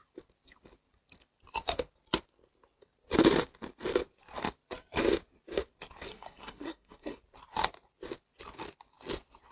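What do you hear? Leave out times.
Close-miked crunching and chewing of hard flower-shaped pieces of pink ice, many sharp crunches in quick runs with short lulls between bites.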